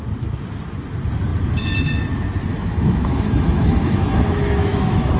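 A Bombardier CR4000 tram of London Tramlink approaching and passing close by, its wheel-on-rail rumble growing steadily louder. A short high ring sounds about two seconds in, and faint steady tones are heard near the end.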